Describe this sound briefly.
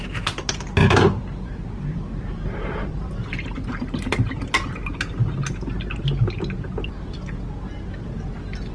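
Brewed coffee dripping faintly through a ceramic pour-over dripper into a glass carafe.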